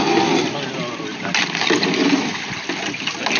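A few sharp knocks on an aluminium jon boat as a paddle is handled and paddling begins, the loudest about one and a half seconds in.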